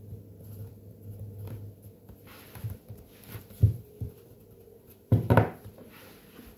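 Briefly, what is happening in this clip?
A stylus tapping and scraping on a tablet screen during handwriting, as a scatter of small ticks.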